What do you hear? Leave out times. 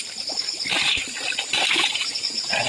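Water splashing and sloshing around a person wading waist-deep and sweeping a long-handled landing net through the water, in several separate splashes.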